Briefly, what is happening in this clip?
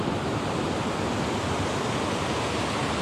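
Steady rushing of a river's shallow rapids and small cascades over rock ledges.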